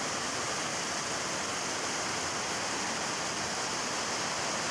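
Heavy rain pouring down and floodwater rushing along a street, a steady loud hiss of falling and running water.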